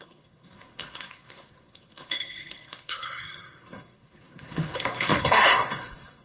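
Tableware clinking several times with a short ringing tone, then a louder, longer scraping and rustling noise about four and a half seconds in.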